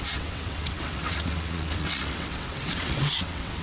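A pen writing on a paper sticky note, faint over near silence: a few short scratches, the clearest about a third of a second in, around two seconds and just past three seconds.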